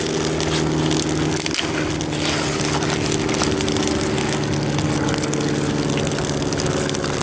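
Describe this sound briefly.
Small campfire of birch bark and dry sticks crackling and snapping as it catches.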